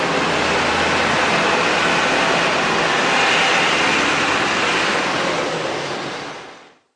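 Steady noise of vehicles driving past on a road, heavy with hiss. It fades out to silence near the end at a cut in the recording.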